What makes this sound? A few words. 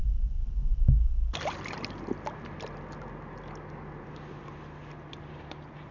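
river water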